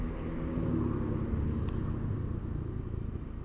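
Carbureted Honda Beat scooter's single-cylinder engine running while riding, then easing off so the sound drops as the scooter slows. A short sharp click about one and a half seconds in.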